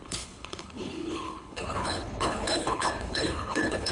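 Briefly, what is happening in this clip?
A metal spoon clinking against a ceramic mug as a drink is stirred: a run of quick, light clinks.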